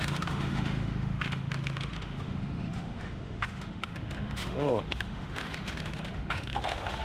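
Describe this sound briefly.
Crushed aluminium cans clinking and clattering as they are picked up off the asphalt and tossed into a crate, many sharp clicks scattered throughout, over a steady low traffic hum.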